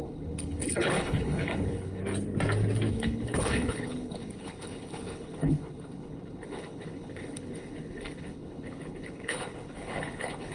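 Handling noises of unpacking: rustling with several sharp knocks, the loudest about a second in, and quieter ones spread through the rest.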